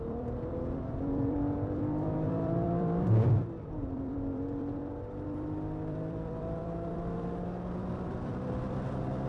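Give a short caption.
Porsche GT3's flat-six engine heard onboard at speed, its pitch climbing through each gear and dropping at each upshift.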